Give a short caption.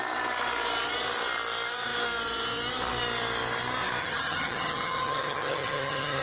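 Two 700-class nitro radio-controlled helicopters, a Gaui NX7 and an Align T-Rex 700 Nitro, flying together: their glow engines and rotors give a continuous whine that rises and falls in pitch as they manoeuvre.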